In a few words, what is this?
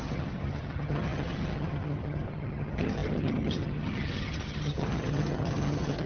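gunfire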